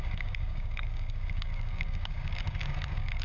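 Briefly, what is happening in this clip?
Harley-Davidson V-twin motorcycle engine running steadily while riding in the rain, low-pitched, with scattered sharp clicks of raindrops striking the camera housing.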